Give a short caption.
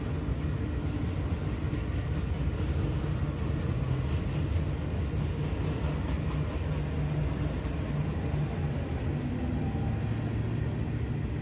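Union Pacific freight train rolling past, a steady heavy rumble of its cars on the rails.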